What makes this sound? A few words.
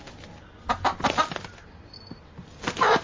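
rooster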